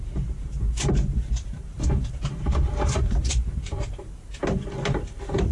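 Irregular plastic clicks, knocks and scrapes as an old caravan tap and shower mixer unit with its plastic hoses is jiggled out through the back of a plastic basin.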